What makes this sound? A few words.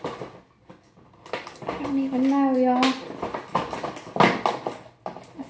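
voice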